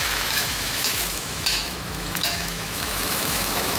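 Stir-fried vegetables sizzling in a steel wok while a metal spatula stirs and scrapes through them, with a few sharp clinks of spatula against wok.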